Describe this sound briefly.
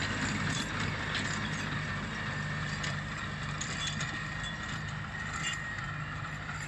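Kubota MU5501 tractor's diesel engine running steadily under load while its rear rotary tiller churns dry paddy soil.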